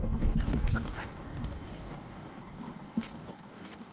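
Rustling and a few knocks from the camera being handled and set down, louder in the first second, then a faint steady hiss with occasional light ticks.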